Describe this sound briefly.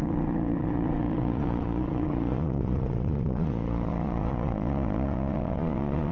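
Dirt bike engine running steadily at cruising speed, heard from on the bike with wind rush on the microphone.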